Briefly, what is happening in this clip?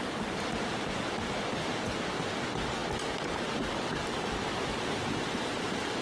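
Steady rushing hiss of outdoor background noise.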